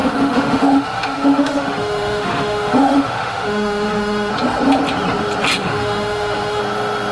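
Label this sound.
electric screwdriver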